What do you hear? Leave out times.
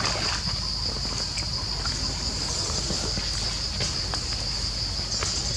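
Steady high-pitched drone of insects in the surrounding forest, with a few soft rustles or taps.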